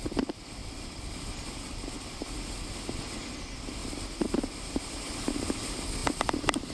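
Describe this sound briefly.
Natural-track luge sled sliding fast over packed snow: a steady scraping rush from the runners, with wind on the microphone.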